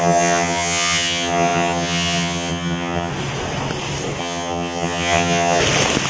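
Wind and water spray rushing past a banana boat towed at speed, over a steady low drone from the tow boat's engine. Near the end a rider lets out a loud shout that rises and falls in pitch.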